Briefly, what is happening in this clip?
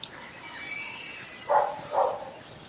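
Crickets keep up one steady high trill, with short bird calls and chirps scattered through it.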